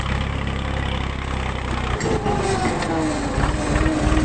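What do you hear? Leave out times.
Tractor engine running while pulling a plough through the soil.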